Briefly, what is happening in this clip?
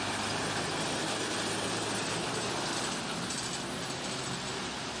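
Heavy lorries' diesel engines and tyres as several trucks drive round a roundabout one after another, over steady road traffic noise.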